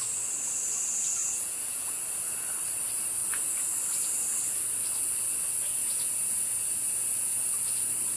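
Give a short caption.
Cicadas singing.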